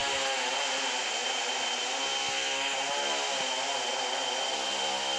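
Chainsaw engine running steadily at an even speed, a constant droning hum.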